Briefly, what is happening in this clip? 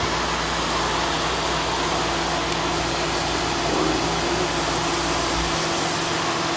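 Steady rushing noise of an open overclocking test bench's cooling fans running under a benchmark load.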